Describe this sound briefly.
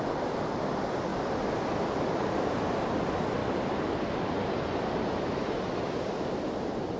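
Gentle ocean waves.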